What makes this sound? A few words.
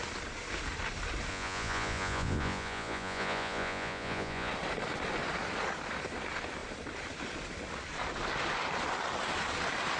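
skiing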